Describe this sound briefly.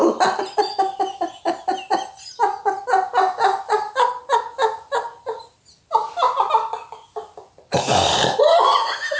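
A woman laughing hard in long runs of quick, pulsing belly laughs.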